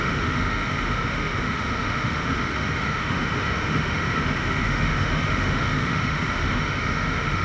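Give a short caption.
Aprilia RSV 1000 R's 60-degree V-twin engine running while the bike is ridden, with wind noise over the microphone.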